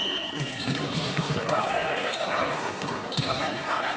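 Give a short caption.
An indoor youth football game in an echoing sports hall: players' voices calling and shouting, with the knocks of the ball being kicked and bouncing on the wooden floor.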